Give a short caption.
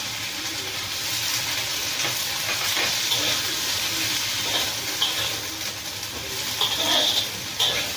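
Long beans sizzling in a black wok over a gas flame, with a metal spatula scraping and knocking against the wok as they are stirred.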